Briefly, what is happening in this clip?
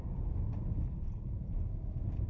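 Inside the cab of a Fiat Toro pickup with its 2.0 turbodiesel four-cylinder, driving on a dirt road at around 55 km/h: a steady low rumble of tyres and engine, with scattered sharp ticks and knocks from the rough surface.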